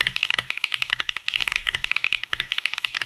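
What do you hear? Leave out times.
Fast, continuous typing on a Luminkey60 LX 60% mechanical keyboard with HMX Hyacinth V2U switches on a polypropylene plate in a dampened gummy O-ring mount, giving a clacky keystroke sound.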